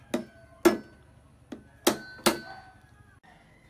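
A kitchen cleaver striking the shell of a steamed mud crab claw to crack it: five sharp knocks over about two and a half seconds, the second the loudest and the last two ringing briefly.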